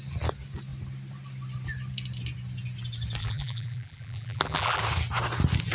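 Footsteps crunching through dry, dead grass and ferns, once about half a second in and then several from about four and a half seconds on. A steady high insect buzz and a low steady hum run behind them.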